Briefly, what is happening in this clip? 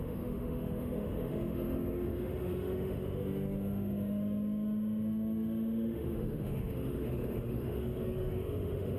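Toyota 86's 2.0-litre flat-four boxer engine heard from inside the cabin, pulling hard on a circuit lap: its note climbs in long rising sweeps and drops sharply at gear changes.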